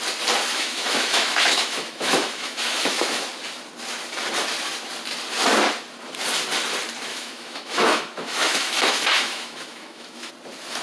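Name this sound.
bubble wrap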